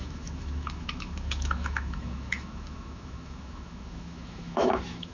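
Scattered light clicks and taps of painting supplies being handled on a desk, with one sharper click about four and a half seconds in.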